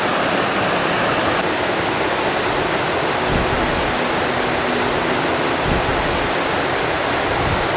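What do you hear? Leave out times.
Rushing mountain river, a steady noise of running water.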